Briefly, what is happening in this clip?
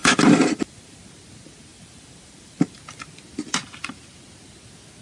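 Plastic CD jewel case being handled on a table, turned over and opened: hands rubbing and sliding on the case, broken by sharp plastic clicks.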